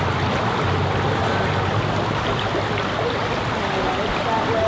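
Steady rush of a small river flowing over rocks.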